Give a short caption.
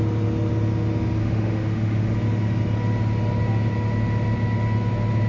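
A towbarless aircraft tug's engine running steadily as the tug drives, heard from inside its cab: a constant low drone with a steady whine above it.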